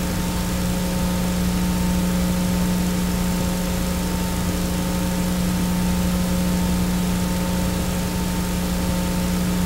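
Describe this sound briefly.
Steady electrical hum with a few fainter higher tones over an even hiss, unchanging throughout. This is the noise floor of a silent home-movie film transfer, with no sound from the scene itself.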